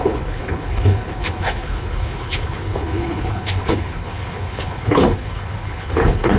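Ford Focus ST's rear hatch being unlatched and lifted open, with a few light clicks, then two louder knocks near the end. Low wind rumble on the microphone underneath.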